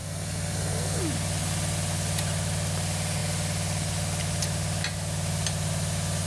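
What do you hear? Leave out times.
An engine idling with a steady low hum.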